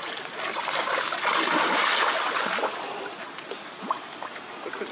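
A short burst of water splashing, loudest about two seconds in, with a few faint ticks around it.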